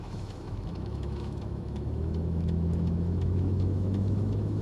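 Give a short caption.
Car engine and road noise heard from inside the cabin as the car pulls away from a stop and gathers speed.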